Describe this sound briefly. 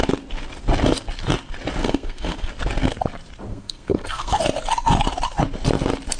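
Shaved ice being crunched and chewed close to a clip-on microphone: a dense, continuous run of crisp crunches.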